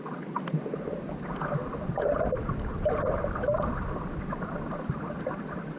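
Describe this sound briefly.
Muffled water noise picked up by a camera held underwater just below the surface: steady sloshing and swirling.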